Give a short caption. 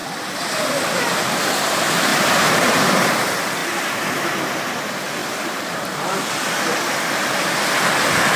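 Small sea waves breaking and washing up on a sandy beach.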